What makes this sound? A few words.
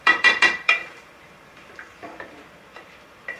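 cooking pot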